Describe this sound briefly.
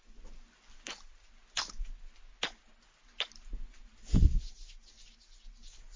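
Close-miked wet mouth sounds.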